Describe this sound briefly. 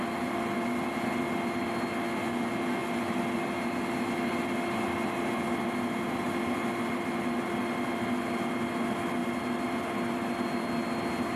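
A steady engine running, a constant hum over a noisy rush.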